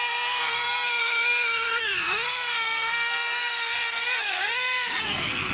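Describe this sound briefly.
Lawn mower engine running loud and steady, its pitch sagging and recovering several times as it labours under the load of very tall grass.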